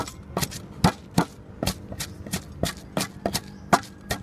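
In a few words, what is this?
mortar and pestle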